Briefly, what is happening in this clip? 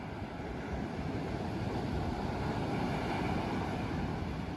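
Sea surf.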